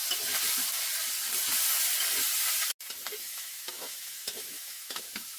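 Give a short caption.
Pieces of eel sizzling as they fry in a steel wok, stirred and turned with a metal spatula that scrapes and knocks against the pan. The frying breaks off abruptly and picks up again a few times.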